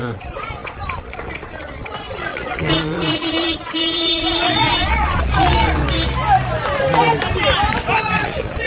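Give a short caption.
Crowd of spectators shouting and cheering a runner toward the finish line, many voices overlapping.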